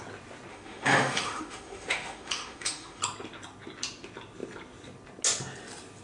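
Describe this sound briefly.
A person chewing crispy fried chicken wings close to the microphone: irregular crunches and wet mouth clicks.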